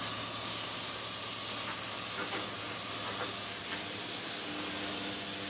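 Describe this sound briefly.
Bridgeport CNC milling machine running a large end mill through a laminated wooden plinth: a loud, steady high hiss, with humming motor tones that come and go.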